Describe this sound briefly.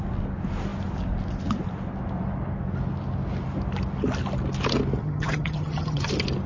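Water lapping and sloshing against a plastic kayak hull, with scattered light knocks and clicks from fishing gear being handled, over a steady low hum.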